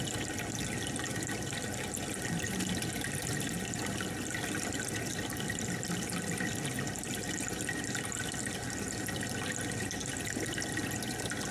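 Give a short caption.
Steady trickling and bubbling of aquarium water, full of small drips and splashes.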